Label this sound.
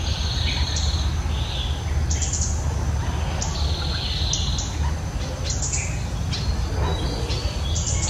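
birds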